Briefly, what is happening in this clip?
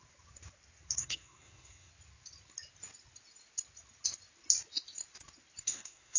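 Light, fine rain.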